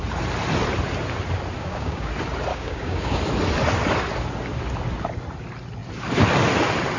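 Small waves washing up onto a sandy beach, swelling and fading every few seconds, the loudest near the end, with wind buffeting the microphone.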